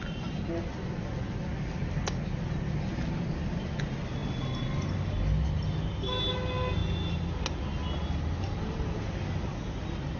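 Steady street-traffic rumble, with a vehicle horn sounding for about a second a little past the middle. A few sharp taps come over it as eggs are cracked onto the griddle.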